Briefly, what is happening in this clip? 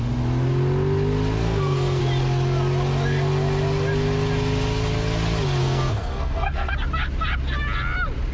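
Mercury Marauder's turbocharged 4.6-litre V8 at full throttle, heard from inside the cabin.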